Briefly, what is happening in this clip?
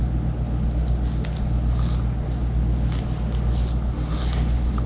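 Hands pulling and tearing meat from a roasted chicken carcass.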